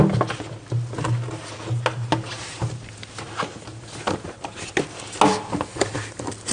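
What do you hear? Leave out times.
Black plastic engine air intake duct being handled and fitted back into place: scattered knocks, rubs and clicks of hard plastic.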